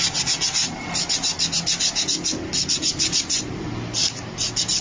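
Nail file rasping over a gel-polished fingernail in quick back-and-forth strokes, about six a second, in short runs with brief pauses. The file is roughening the glossy gel surface so that acetone can soak in and lift the gel.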